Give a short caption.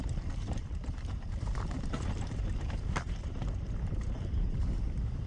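Mountain bike descending a loose dirt trail, heard from a camera riding on the bike: steady wind rumble on the microphone with many short knocks and rattles as it runs over rough ground.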